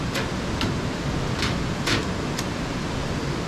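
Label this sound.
gas stove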